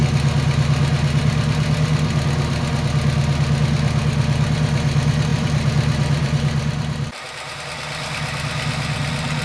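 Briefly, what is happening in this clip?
Brantly B-2B helicopter's Lycoming piston engine running at low speed during start-up warm-up, main rotor turning slowly.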